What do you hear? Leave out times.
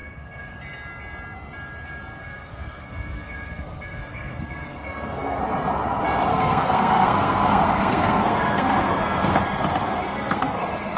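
Railroad crossing bell ringing in an even, repeating pattern.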